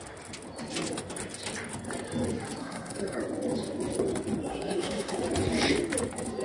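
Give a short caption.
A flock of red Qumri fancy pigeons cooing continuously in overlapping low, warbling calls, with a few sharp taps.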